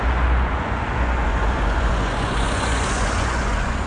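A Lada Samara sedan driving up on asphalt and slowing to a stop at the roadside: steady engine and tyre noise over a deep rumble, with a hiss swelling about two to three seconds in as it draws near.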